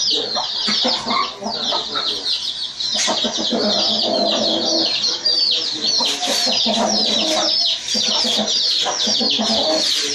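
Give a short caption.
A brood of chicks peeping constantly, high-pitched, as they feed.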